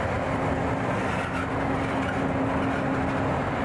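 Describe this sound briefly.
Large hydraulic excavator's diesel engine running steadily under load as it loads rock into a mining dump truck.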